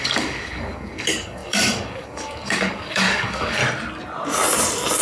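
Eating sounds at a table: metal forks clicking against ceramic plates a few times, two clicks sharper than the rest, and a short slurp of noodles near the end.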